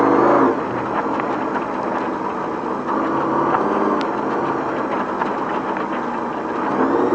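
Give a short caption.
Trophy Truck engine heard onboard, revving up and easing off again and again as it is driven along a rough dirt trail.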